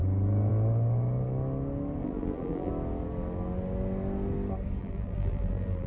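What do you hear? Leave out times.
Ford Focus ST's engine heard from inside the cabin, accelerating with its pitch rising steadily.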